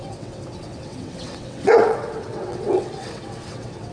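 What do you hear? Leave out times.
Short animal calls in a loose series of about six.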